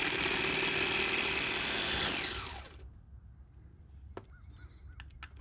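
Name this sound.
food processor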